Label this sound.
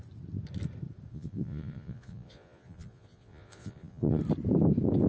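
wind, footsteps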